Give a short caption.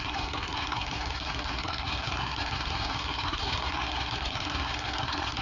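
Farmtrac 60 tractor's three-cylinder diesel engine idling steadily with a fast, even beat.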